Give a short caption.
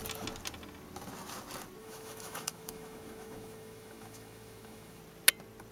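Cardboard toy box being handled and worked open with a pen-style hobby knife: scattered taps, rubs and short scrapes.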